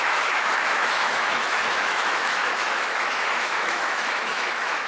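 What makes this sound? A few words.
audience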